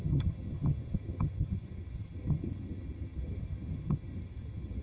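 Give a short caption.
Irregular dull thumps and knocks over a low rumble.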